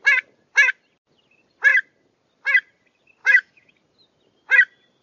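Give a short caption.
Pied avocet calling.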